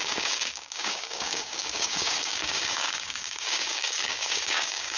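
Packing material crinkling and rustling in irregular crackles as the jewelry lot is worked out of its shipping box.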